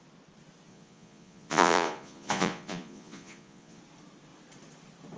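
Hard objects knocking on a workbench: one loud knock about one and a half seconds in, then a few lighter clacks.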